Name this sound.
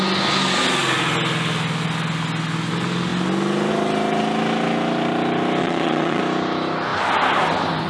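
car engine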